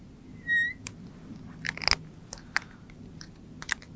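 A short squeak of a marker pen on a glass board, then a series of small sharp plastic clicks and taps as marker pens are handled and capped.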